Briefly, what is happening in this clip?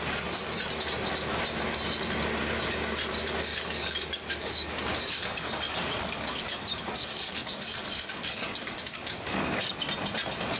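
Caterpillar 320D2 hydraulic excavator working: its diesel engine runs with a steady low hum under the hydraulic load while the bucket digs and scrapes crushed stone, with stones clattering and the bucket knocking.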